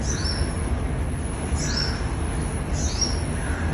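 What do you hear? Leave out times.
A songbird calling.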